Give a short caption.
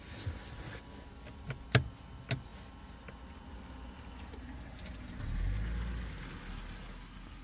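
Clicks and knocks of handling inside a stopped car.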